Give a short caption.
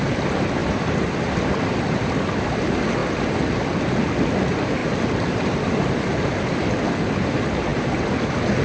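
River water flowing steadily: a continuous, even rush of a stream running over its stony bed.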